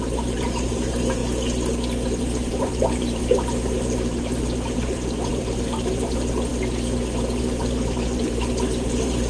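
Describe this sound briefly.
Aquarium aeration bubbling steadily: air rising through a sponge filter's lift tube and an air stone, with small pops and splashes. A low steady hum runs beneath it.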